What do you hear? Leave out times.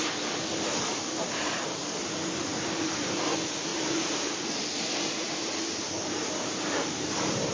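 High-pressure washer running, its pump humming steadily under the hiss of the water jet spraying against a jeep's tyre and bodywork.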